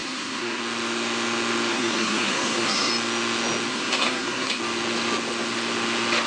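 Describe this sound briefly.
Caterpillar 318B hydraulic excavator's diesel engine running steadily under working load, its pitch wavering as the hydraulics swing the boom and bucket to load a dump truck.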